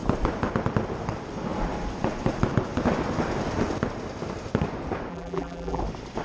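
Paintball markers firing: a rapid, irregular string of sharp pops, several a second.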